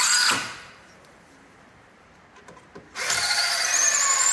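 Cordless drill-driver driving screws into a Western red cedar frame: a short burst that stops about half a second in, then a longer run starting about three seconds in, with a rising motor whine.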